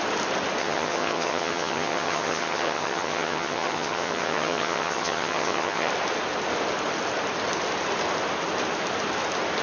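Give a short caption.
Steady rain falling, an even hiss with fine patter of drops.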